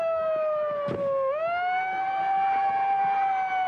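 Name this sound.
siren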